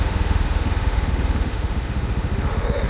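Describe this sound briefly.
Trials motorcycle engine running at low revs with an uneven low pulse while descending a steep rocky track.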